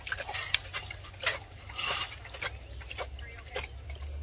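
Tiger lapping water, soft wet clicks coming roughly twice a second, over a low steady hum.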